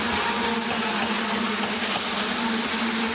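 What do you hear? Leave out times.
Passenger train carriages rolling past along the platform.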